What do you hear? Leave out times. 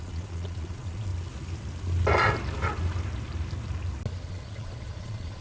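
Chicken pieces frying in oily tomato-onion masala in an aluminium pot, sizzling steadily, with a spatula stirring and scraping against the pot's sides.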